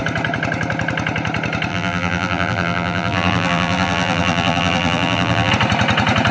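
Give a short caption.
Single-cylinder diesel engine of a two-wheel hand tractor running steadily under load as it plows wet rice-paddy mud.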